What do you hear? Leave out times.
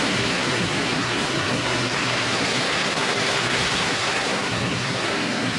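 Steady rushing outdoor noise of wind and water along an open beach at low tide.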